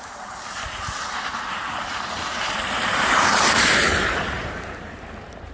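A car driving past on a snow-covered road, its tyres hissing through the snow. The sound builds as it approaches, is loudest about three and a half seconds in as it passes, then fades away.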